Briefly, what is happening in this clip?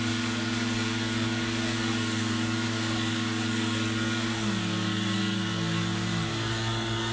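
Portable fire pump's engine running hard at high speed, drawing water from a portable tank.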